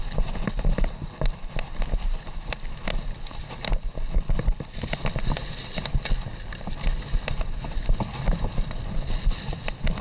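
Commencal mountain bike rattling over a bumpy, overgrown dirt single track: irregular sharp knocks and clatter from the bike, with low thumps from the rough ground.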